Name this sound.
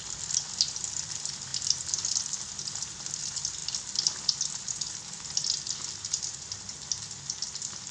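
frying oil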